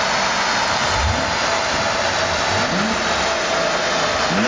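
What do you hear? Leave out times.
Stage 3-tuned Audi S4 B8 supercharged 3.0 TFSI V6 at full throttle on a chassis dynamometer.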